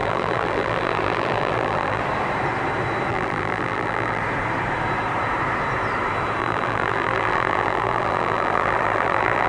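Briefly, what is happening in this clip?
Boeing 767-300's twin turbofan engines at taxi power as the airliner turns onto the runway and lines up. A steady jet rumble and hiss with a thin high whine, swelling a little at times.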